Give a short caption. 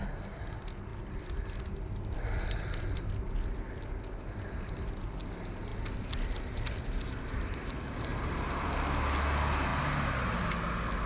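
Wind buffeting the microphone of a bike-mounted action camera while riding, with a low rumble and scattered small clicks.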